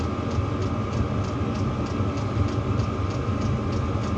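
Steady low mechanical hum with a faint, even ticking about three times a second.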